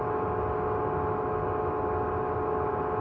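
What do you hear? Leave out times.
Steady electrical hum made of several held tones over a low drone.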